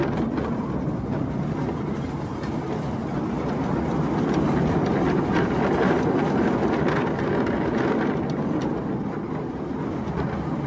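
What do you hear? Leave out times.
Miniature railway train running along the track, heard from a passenger car behind the locomotive: a steady running noise with scattered short clicks from the wheels on the rails.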